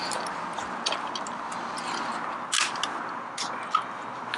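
LCT AKS-74 airsoft electric gun (AEG) with a stock gearbox firing single shots: a few short sharp cracks, the loudest nearly three seconds in and another about a second later, with a fainter one near the end.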